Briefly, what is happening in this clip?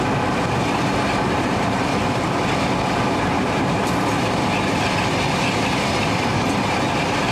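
Two Victorian Railways T-class diesel-electric locomotives, T342 and T378, passing close by under power, with engine noise and their wheels running over the rails.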